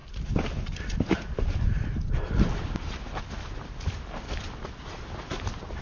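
Footsteps of a person walking on an outdoor path and steps: an irregular run of light knocks over a low rumble.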